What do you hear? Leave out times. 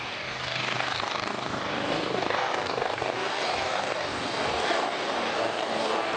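Westland Wildcat helicopters flying low past the crowd: loud rotor and turbine noise that rises and falls in waves as they pass.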